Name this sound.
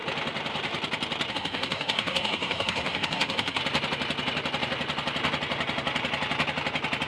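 boat engine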